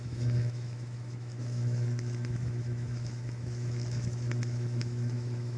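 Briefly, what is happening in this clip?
Downed live power line arcing against the ground, shorting out.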